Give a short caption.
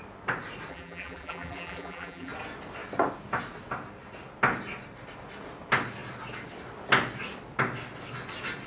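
Writing on a lecture board: short, irregular scraping and tapping strokes that come in clusters with brief pauses between them.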